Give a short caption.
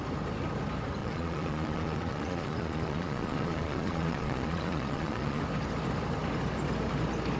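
Steady drone of an engine running, with a thin, steady whine above a low rumble.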